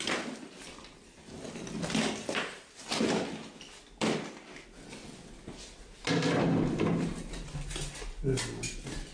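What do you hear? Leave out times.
A metal hand tool scraping and chipping old plaster off a stone wall.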